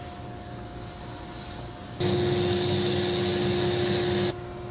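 A steady background hum, then for about two seconds a much louder steady mechanical whirring noise with a low droning tone that starts and stops abruptly.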